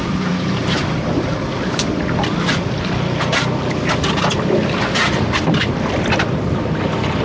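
Wind buffeting the microphone over a low steady hum aboard a small fishing boat, with scattered light clicks and knocks.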